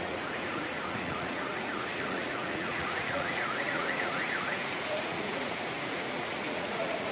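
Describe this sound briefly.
Steady rain falling on a street and parked cars.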